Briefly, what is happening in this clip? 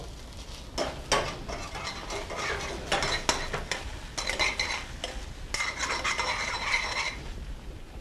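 Metal tongs stirring and scraping crumbled chorizo around a stainless steel skillet, with a light sizzle of the rendered fat.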